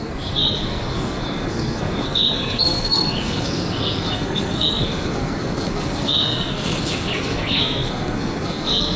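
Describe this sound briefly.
Forest birds calling in short, bright chirps, thickest in the first two-thirds and sparser after, over a steady background hiss of outdoor noise.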